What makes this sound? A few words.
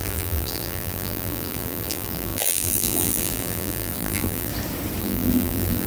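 clicks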